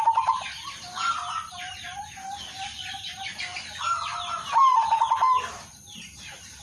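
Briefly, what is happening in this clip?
Male zebra dove cooing.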